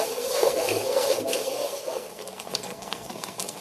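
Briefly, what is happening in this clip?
A metal spoon stirring soya chunks in a steel kadai.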